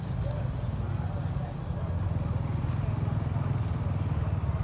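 Diesel railcar train approaching from a distance: a low, steady engine rumble.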